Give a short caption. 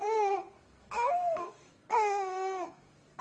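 Baby cooing.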